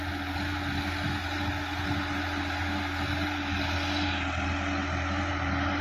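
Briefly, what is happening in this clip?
Sonalika DI-50 RX tractor's diesel engine running steadily under load as it pulls a rotary tiller through dry paddy-field soil.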